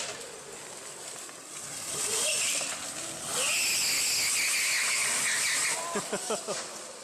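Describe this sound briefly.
Engine-swapped racing go-kart sliding on paving stones.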